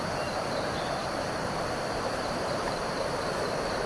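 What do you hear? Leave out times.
Rainforest ambience: a steady, high-pitched insect drone over a broad rushing noise.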